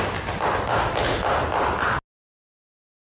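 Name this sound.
applause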